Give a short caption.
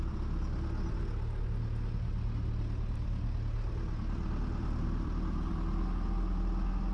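Farm machinery engines running steadily.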